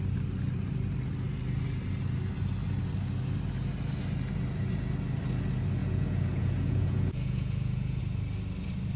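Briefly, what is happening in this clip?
Small utility vehicle's engine running steadily while it drives, its pitch shifting a little now and then.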